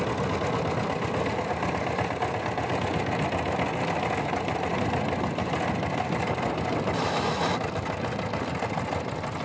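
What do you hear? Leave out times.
Single-cylinder diesel engine of a Sifang walk-behind power tiller running with a rapid, even knock.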